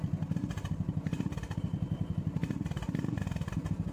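Royal Enfield Bullet's single-cylinder four-stroke engine running steadily at idle, heard close to its aftermarket K-Indori silencer as a rapid, even exhaust beat.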